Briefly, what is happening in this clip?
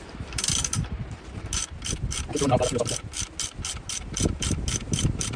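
Ratchet wrench on a half-inch socket clicking as it turns a 5/16 bolt through a threader-bar nut, pulling a cast iron valve guide out of a 1926 Fordson F engine block. A few scattered clicks come first.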